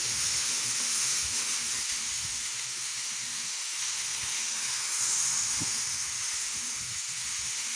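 Water spraying from a garden hose, splashing steadily onto a dry shrub and the paving beneath it, a continuous hiss.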